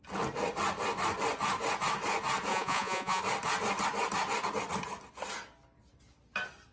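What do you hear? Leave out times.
Backsaw cutting through a strip of wooden frame moulding held in a plastic miter box: two runs of quick, even back-and-forth strokes with a short pause between them.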